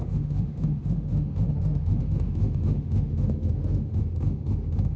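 Pickup truck's engine idling steadily, heard close to its exhaust pipe as a low, even exhaust note with a quick regular pulse.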